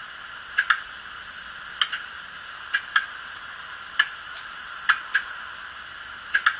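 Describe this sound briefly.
Howes DCC sound decoder in a Bachmann class 47 model diesel locomotive, playing through its small speakers.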